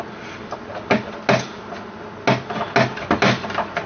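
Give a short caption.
Plastic colour laser toner cartridge being handled and put back together by hand: irregular clicks, snaps and knocks of its plastic parts against each other and on the wooden bench, coming in clusters.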